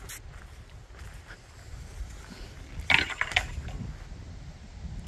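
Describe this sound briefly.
Wind buffeting the phone's microphone as a steady low rumble.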